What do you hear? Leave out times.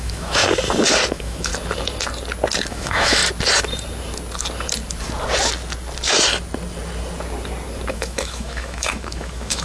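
Close-miked biting and chewing of a chocolate-glazed flaky pastry (a 'dirty bun'), heard as irregular crisp crackles and mouth sounds. Several louder bites stand out among them.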